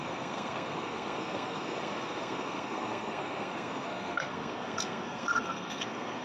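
Steady rush of a shallow river running over stones, with a few short metallic clinks of cookware in the second half, the first one the loudest.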